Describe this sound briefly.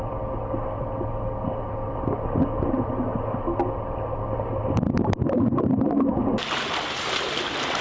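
Swimming pool heard underwater: muffled.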